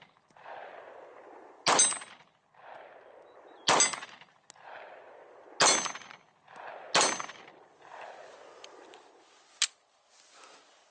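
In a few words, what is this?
pistol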